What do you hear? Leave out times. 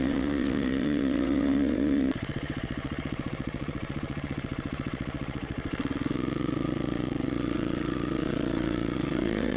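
KTM 350 EXC-F's single-cylinder four-stroke engine running as the bike is ridden, its pitch rising and falling with the throttle.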